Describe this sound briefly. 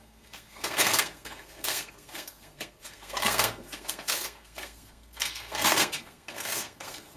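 Paper book pages being ripped out and torn in half by hand.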